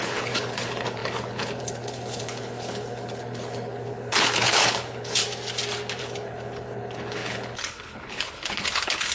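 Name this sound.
packaging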